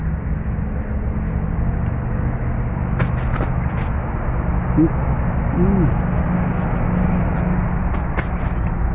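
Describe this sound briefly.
A knife cutting into the thick green peel of a pequi fruit.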